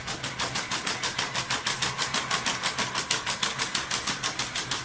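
Unitree quadruped robot dog walking on a hard floor. Its leg motors give a steady high-pitched whine over a rapid, even ticking of about eight ticks a second as it steps. The whine cuts off about four and a half seconds in.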